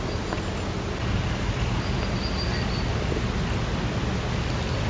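Outdoor ambience: a steady background hiss with a low rumble, and a few faint high chirps about half a second in, around two to three seconds in, and near the end.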